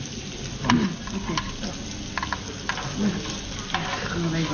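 Meat sizzling on a tabletop Korean barbecue grill pan: a steady frying hiss, with a few sharp clicks of metal utensils.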